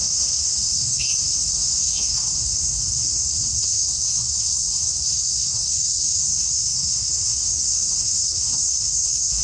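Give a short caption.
Forest insects droning in a steady, unbroken high-pitched chorus, with a low rumble underneath.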